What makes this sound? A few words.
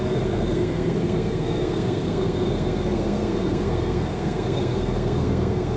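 boat engine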